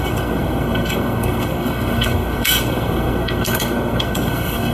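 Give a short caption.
Small clicks and taps of metal Stirling engine kit parts being handled and fitted together, a bracket against a base plate.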